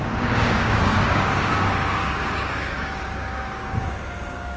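Hydraulic drive of a truck-mounted crash attenuator running as the attenuator cushion is lowered, a steady whine over a rush of hiss. About four seconds in there is a click and the whine drops slightly in pitch as the cushion comes to rest level.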